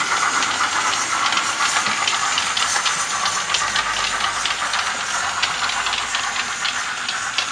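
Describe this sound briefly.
Model steam locomotive and coaches running on a model railway: a steady hiss with wheels clicking over the rail joints.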